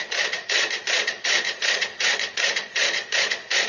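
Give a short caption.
About thirty small mechanical pendulum metronomes ticking together on a shared board.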